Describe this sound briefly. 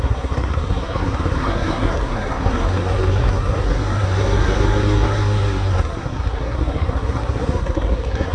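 Suzuki DR650's single-cylinder four-stroke engine running steadily as the bike is ridden at low speed, heard from on board.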